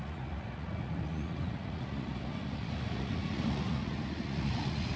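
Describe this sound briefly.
Jet engines of a JetBlue Airbus A321 at takeoff power on its takeoff roll.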